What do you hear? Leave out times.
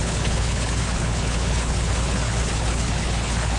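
Steady road noise inside a vehicle driving on a rain-wet highway.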